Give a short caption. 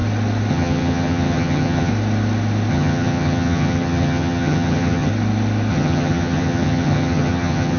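Electric dog grooming clippers running with a steady, unbroken hum while trimming the dog's head and face.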